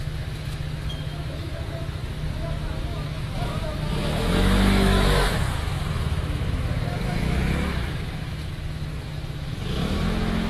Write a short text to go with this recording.
Morning in the village center of small village, Traffic sound